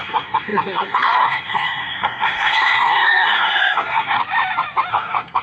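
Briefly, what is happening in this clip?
A yard full of gamecocks crowing one after another and clucking.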